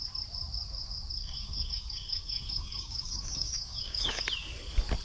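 An insect trilling in a fast, even pulse of about five chirps a second, stopping near the end, with a few short bird chirps as it fades. A low rustle of steps and camera handling runs under it, with one sharp knock near the end.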